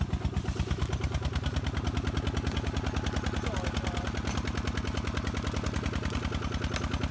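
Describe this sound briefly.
Single-cylinder diesel engine of a two-wheel walking tractor running steadily under load.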